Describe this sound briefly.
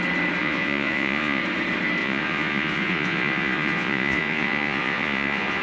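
Lionel O-gauge model train running on three-rail track: a steady hum of the cars' wheels and the locomotives' motors, with a high steady whine.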